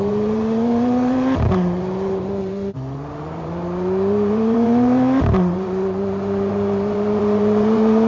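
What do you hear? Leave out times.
Porsche 911 GT3 (992) naturally aspirated 4.0-litre flat-six running at high revs at full speed.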